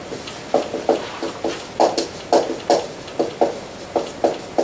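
Dry-erase marker writing block capitals on a whiteboard: a quick, uneven run of short taps and strokes that stops near the end.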